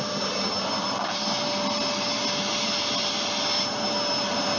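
Vacuum cleaner running steadily, a high, constant whine over the rush of its motor.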